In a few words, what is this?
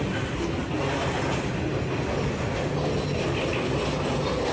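freight train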